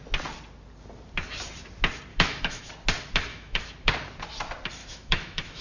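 Chalk on a blackboard: an irregular series of sharp taps and short scraping strokes as a word is crossed out and new words are written.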